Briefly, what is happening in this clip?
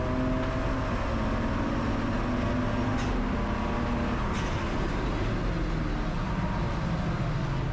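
Ford Focus Mk2 race car's engine running hard on track, its pitch climbing and falling again and again as the revs rise and drop through gear changes.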